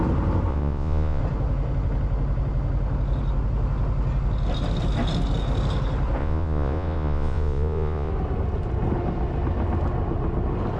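Steady low rumble of a sailboat's inboard engine while motoring, with a brief higher clatter about five seconds in.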